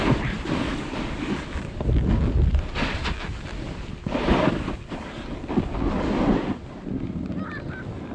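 Skis sliding and scraping over snow through a series of turns, with wind rushing over the microphone. The scraping swells several times, about every second and a half.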